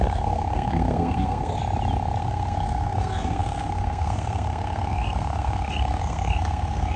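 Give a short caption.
Lakeside ambience: a steady mid-pitched drone with low wind rumble on the microphone.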